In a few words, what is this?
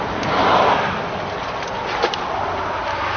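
ambient noise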